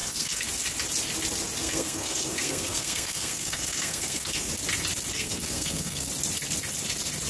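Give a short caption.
Steady rain falling, a constant hiss dotted with many sharp drop hits.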